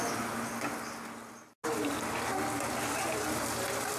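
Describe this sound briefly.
Sliced onions frying in oil in an aluminium karahi.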